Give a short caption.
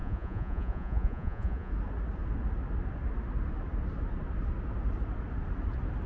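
City street traffic: motor vehicles running on a nearby road as a steady low rumble.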